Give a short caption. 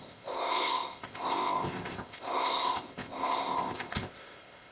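Longbow on a tiller tree being drawn and let down again and again by a rope through a pulley, the rig squeaking on each pull and release.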